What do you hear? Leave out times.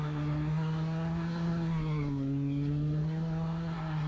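Carbureted 4A-GE four-cylinder engine of a Toyota AE86 Corolla heard from inside the cabin, running at high revs under load.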